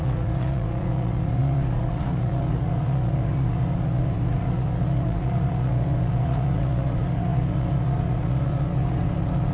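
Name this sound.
UTV engine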